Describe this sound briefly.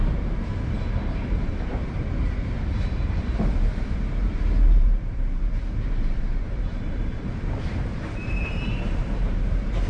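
Moskva-2020 metro train heard from inside the car, rumbling along as it comes into a station and stops.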